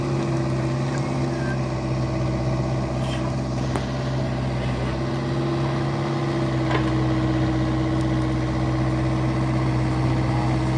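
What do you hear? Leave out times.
Caterpillar 304E mini excavator's diesel engine running steadily while the machine digs and swings its bucket.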